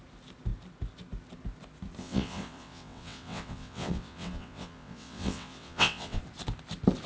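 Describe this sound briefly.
Hands pressing, folding and rolling soft bread dough with cheese cubes on a work surface: a run of irregular soft taps, slaps and sticky handling noises.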